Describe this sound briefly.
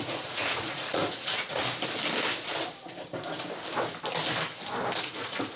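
Scissors snipping and slitting through packing tape and plastic wrap on a cardboard parcel, with plastic crinkling and the box scraping as it is handled. The sound is a string of short, sharp crackles and snips.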